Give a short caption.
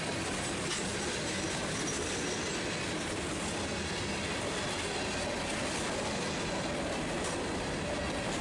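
Freight train's covered hopper and tank cars rolling past close by: a steady, loud rumble of steel wheels on the rails.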